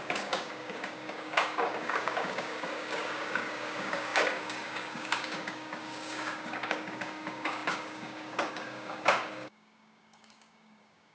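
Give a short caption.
Canon MF113w monochrome laser printer printing a page.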